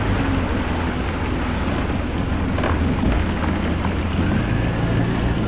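Small boat's motor running steadily while underway, with water and wind noise over the microphone. A single sharp knock about three seconds in.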